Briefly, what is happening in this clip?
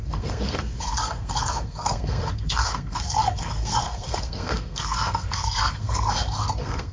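Close-miked chewing of soft, powdery ice: a steady run of faint, fine crunches and crackles.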